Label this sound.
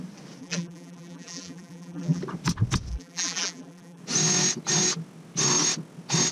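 cordless drill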